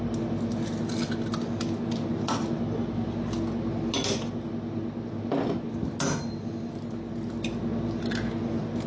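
Eggs being cracked on a stainless steel mixing bowl: a few sharp clicks and knocks of shell against metal, the loudest two close together about halfway through, over a steady low hum.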